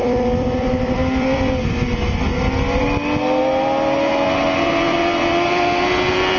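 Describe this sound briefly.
Yamaha YZF-R6's inline-four engine at racing revs.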